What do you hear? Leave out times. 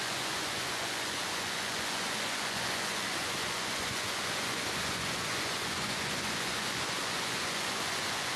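Rain falling steadily: an even, continuous hiss, with a few brief sharp clicks.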